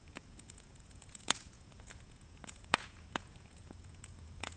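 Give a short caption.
Wood fire crackling around a water heater tank, with sharp irregular pops, a few much louder than the rest, over a low rumble.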